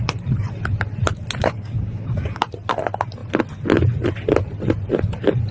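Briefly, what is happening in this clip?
Close-up crunching and crackling as someone bites and chews brittle pieces of clay pot.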